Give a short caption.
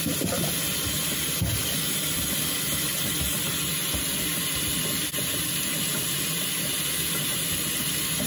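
Kitchen tap running steadily, cool water pouring over chopped cabbage in a stainless mesh strainer in the sink.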